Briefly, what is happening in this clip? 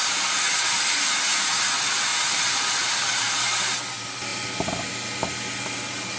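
Hot air rework station blowing a steady stream of air while desoldering a suspected shorted ceramic capacitor from a laptop motherboard.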